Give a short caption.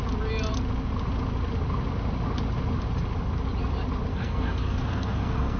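Piston engine and propeller of a small single-engine plane, heard from inside the cabin: a loud, steady drone.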